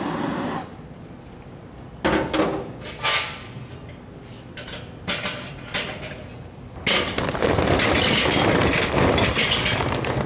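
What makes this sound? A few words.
charcoal chimney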